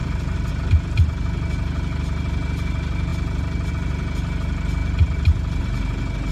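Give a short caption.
Land Rover diesel engine idling steadily, heard from inside the cab.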